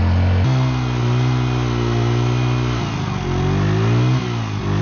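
Small Kawasaki 50cc youth ATV engine revving hard while the quad sits stuck on ice and snow, its wheels spinning in place. The revs step up about a second in, then dip and climb again several times in the second half.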